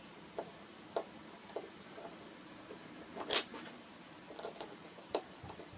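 Scattered light clicks and clinks of small metal parts handled by hand as a bolt is fitted into a bracket on a wooden bench, with one louder click about three seconds in.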